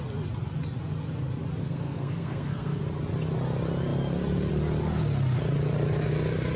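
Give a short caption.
Steady low engine-like hum, with people's voices faintly mixed in.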